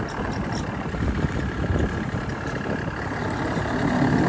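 Motorcycle engine running steadily while riding, with tyre rumble from an unpaved, rutted road. The sound cuts out abruptly for an instant near the end.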